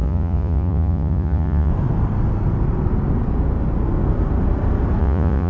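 Honda Click scooter being ridden through slow city traffic: a steady low rumble of its engine and road noise, heard from a camera on the moving bike.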